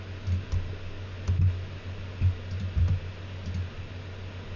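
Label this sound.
keyboard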